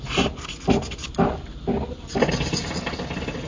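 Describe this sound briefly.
Pink colored pencil scratching on sketchbook paper in quick, faint back-and-forth shading strokes.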